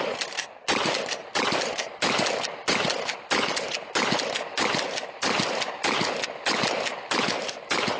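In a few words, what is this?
shotgun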